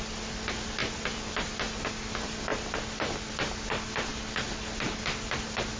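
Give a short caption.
Chalk tapping and scraping on a blackboard while characters are written.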